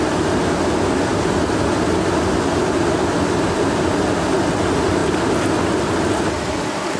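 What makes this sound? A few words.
weir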